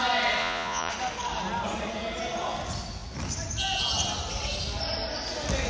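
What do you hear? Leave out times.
Basketball bouncing on a hardwood gym floor, with players' voices ringing out in a large, echoing gymnasium.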